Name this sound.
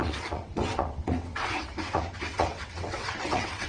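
spatula scraping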